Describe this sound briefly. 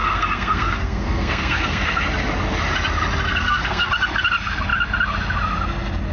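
BMW cars drifting.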